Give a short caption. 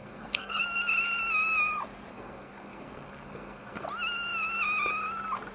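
Kitten mewing.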